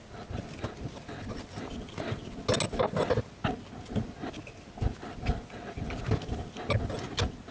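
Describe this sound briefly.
Scattered clicks and knocks of a metal stabilizer-bar bushing clamp being handled and fitted over the rubber bushing on the car's underside.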